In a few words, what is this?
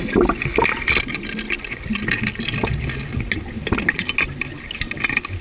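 diver bubbles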